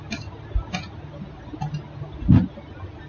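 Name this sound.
computer mouse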